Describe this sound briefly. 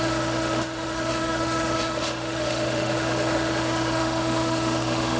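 Bee vacuum running steadily with a constant whine, sucking honeybees off the comb through its hose.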